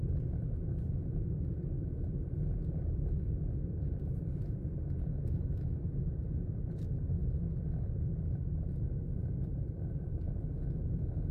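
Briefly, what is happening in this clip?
Steady low rumble of a car's engine and tyres heard from inside the cabin at slow driving speed.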